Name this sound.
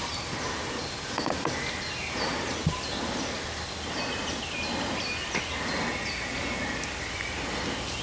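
forest ambience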